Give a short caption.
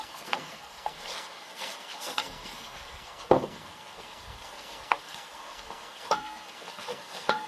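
Paintbrushes working over a wooden railing, with scattered small knocks and scrapes.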